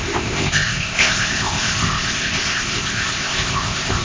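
Bathroom tap running steadily into the sink while someone splashes water on their face to rinse off makeup remover, with a short low thump near the end.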